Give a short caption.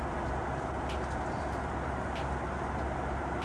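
Steady cabin noise inside a Boeing 737 MAX 8 airliner, a constant even rush heaviest in the lows.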